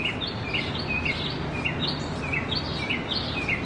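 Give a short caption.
A bird singing.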